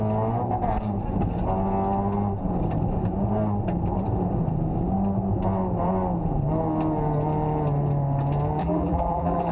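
Rally car engine heard from inside the cockpit while driving hard on a snowy stage, its revs rising and falling with the driving: a dip about a second in, a lower stretch after the middle, and climbing again near the end. Frequent sharp ticks and knocks sound over the engine.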